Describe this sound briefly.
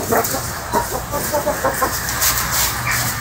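A flock of Amrock chickens clucking softly in short runs of notes, with scattered light clicks and rustles as they peck at snow and straw.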